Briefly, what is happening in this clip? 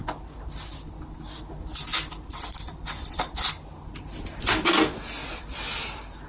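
Kitchen utensils and dishes being handled: irregular clicks and clinks.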